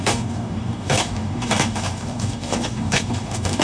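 A USPS Priority Mail mailing bag being ripped open by hand: a series of short, sharp tearing crackles, about six of them, irregularly spaced.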